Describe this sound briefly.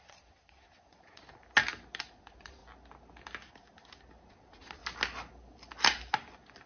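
Thin plastic wrap being peeled and torn off a plastic Mini Brands capsule by hand, crinkling in irregular short bursts with pauses between, along with occasional light clicks of the plastic capsule being handled.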